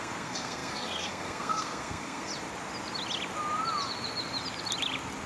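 Birds calling over a steady background hiss. One short whistled note comes back about every two seconds, with quick high chirping phrases between.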